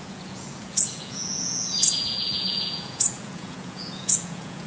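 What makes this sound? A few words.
birds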